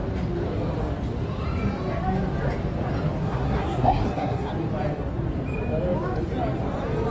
Soundscapes > Urban
Camp John Hay - General Ambience 2
This audio recording is included in the Camp John Hay Sounds Collection for the General Ambience Series pack. This recording, which immerses listeners in an authentic and richly textured soundscape, was done at Camp John Hay, a historic, pine-forested former U.S. Military Base in Baguio, Philippines, which has now been converted into a popular mixed-use tourist destination. The recording was made with a cellphone and it caught all the elements of nature and humans present at the site, such as the gentle rustling of pine needles swaying with the wind, birds calling from afar, visitors walking on gravel pathways, conversations being discreetly carried out, leaves flapping from time to time, and the quiet atmosphere of a high-up forested environment. These recordings create a very lifelike atmosphere that is very wide in usage from teaching to artistic work, and even in the background to just relaxing.
ambience, atmospheric, audio, background, cinematic, design, destination, environment, environmental, forest, game, immersive, location, mixed-use, mobile, natural, nature, outdoor, pine, quiet, recording, scenic, site, sound, sounds, tourist, trees